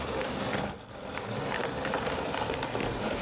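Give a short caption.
OO gauge model locomotive running on the layout: the small electric motor whirring, with scattered clicks from the wheels on the track. It swells.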